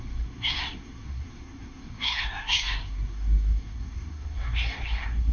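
A Pomeranian giving about six short, high-pitched, mewing yelps during play, some singly and two in quick succession a little before the middle.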